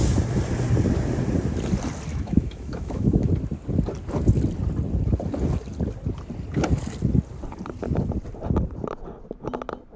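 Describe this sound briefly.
Outboard motor of a rigid inflatable boat running under way, its steady engine note mixed with wind and water rushing past the hull.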